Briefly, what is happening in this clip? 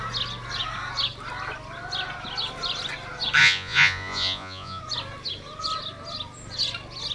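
Indian Runner ducks calling and quacking.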